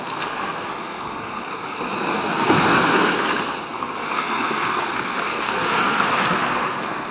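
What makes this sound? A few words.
waves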